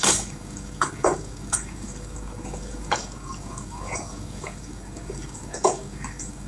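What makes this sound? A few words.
stirring spoon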